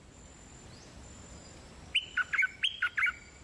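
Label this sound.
bird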